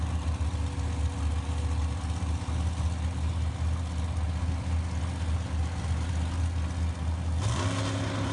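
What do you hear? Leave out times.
Drag racing cars, one a long dragster, idling at the starting line with a steady low drone.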